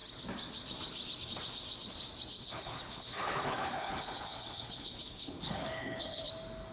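Barn swallow nestlings in the nest calling with rapid, high-pitched chirps. The chirping is a dense, continuous chorus for about five seconds, then breaks into short bursts near the end.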